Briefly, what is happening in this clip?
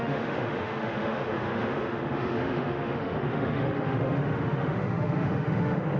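Boeing 737-700's CFM56-7B jet engines at takeoff power as the airliner climbs out and passes overhead.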